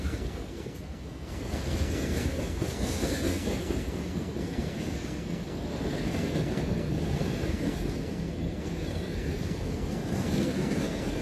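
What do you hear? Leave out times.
Freight train rolling past close by: a steady low rumble of its cars with the clatter of steel wheels over the rails, one car after another.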